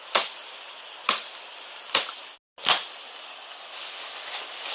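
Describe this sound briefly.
Machete chopping brush and branches.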